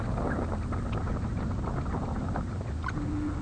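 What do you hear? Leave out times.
Oxy-acetylene torch flame running steadily with a low rushing sound, with scattered small crackles as a flux-coated nickel-bronze rod is melted into a groove in cracked cast iron.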